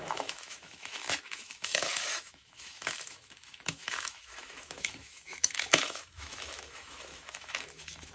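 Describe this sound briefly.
Gym chalk mixed with cornstarch being crushed and crumbled: a continuous run of irregular crunches and crackles, some sharper and louder than others.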